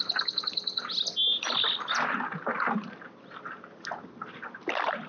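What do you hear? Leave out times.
Stand-up paddle blade dipping and pulling through lake water in irregular strokes, with splashing, sloshing and dripping.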